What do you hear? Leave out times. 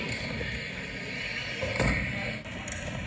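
Pro kick scooter's wheels rolling over a concrete skatepark ramp, with three thuds of the scooter hitting the surface.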